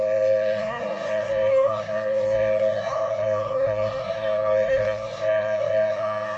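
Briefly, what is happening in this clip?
Federal Signal 1000T outdoor warning siren sounding the steady alert signal of a weekly test: a loud continuous tone held at one pitch. Its loudness swells and dips slightly as the rotating head turns.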